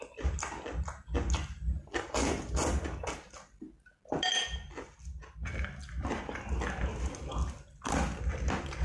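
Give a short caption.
Close-up wet chewing and slurping of a mouthful of instant noodles in soup, in irregular short bursts.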